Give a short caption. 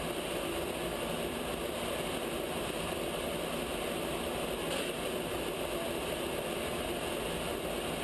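Supercharged V8 engine idling steadily on an engine dyno.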